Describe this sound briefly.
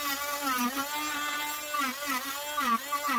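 Wesco oscillating multi-tool running and carving wood, its motor whine wavering in pitch as the blade bites into the wood and eases off.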